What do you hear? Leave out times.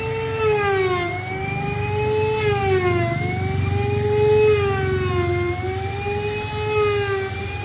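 Corded handheld power tool sanding a solid-wood slab.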